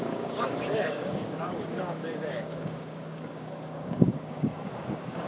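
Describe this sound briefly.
A motor running steadily at a low pitch under voices calling out.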